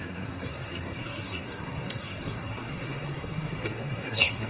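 Small birds chirping: scattered short, sweeping chirps, the loudest about four seconds in, over a steady low rumble.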